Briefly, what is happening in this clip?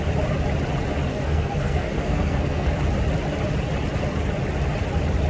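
Steady rushing noise with a low, even hum underneath, unchanging throughout, with no distinct events.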